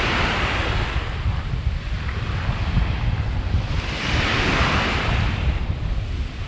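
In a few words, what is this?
ocean waves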